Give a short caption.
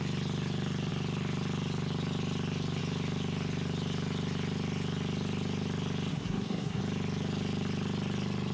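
An engine running loud and steady at a constant speed.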